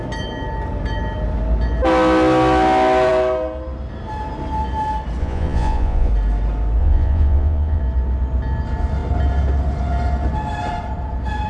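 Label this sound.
locomotive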